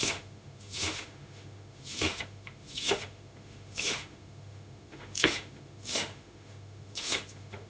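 Kitchen knife slicing a green onion (negi) into rings on a plastic cutting board, about eight cuts, roughly one a second.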